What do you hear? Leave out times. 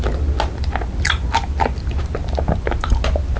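Close-miked eating of soft ice cream: many short wet mouth clicks and lip smacks scattered irregularly, with a few softer scrapes of a plastic spoon scooping in a paper tub.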